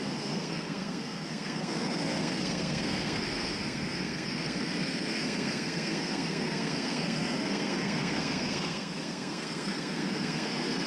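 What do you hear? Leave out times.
Heavy surf breaking on a sandy beach, the wash swelling and easing in slow surges, with wind buffeting the microphone.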